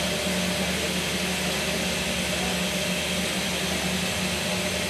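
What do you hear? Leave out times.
Steady low machine hum with an even hiss over it.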